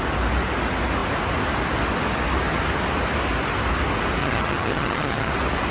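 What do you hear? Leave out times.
Ocean surf heard as a continuous, steady rushing noise, with no separate waves rising and breaking.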